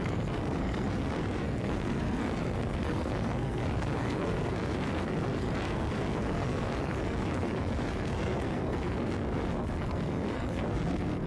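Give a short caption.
Wind buffeting the microphone of a camera on a moving motorcycle, a loud, steady rush with the motorcycle's running and road noise mixed in beneath it.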